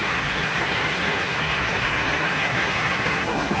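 A parked utility bucket truck's engine idling steadily: a constant low hum under an even hiss, cutting in suddenly at the start.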